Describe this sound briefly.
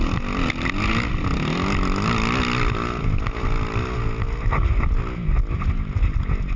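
Off-road motorcycle engine revving up and dropping back repeatedly as the bike is ridden hard over a rough dirt trail, with a heavy rumble of wind and jolting on the microphone.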